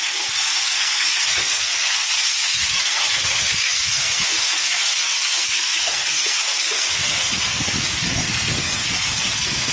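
Heavy rain pouring down in a steady, dense hiss. A low, uneven rumble joins about six and a half seconds in.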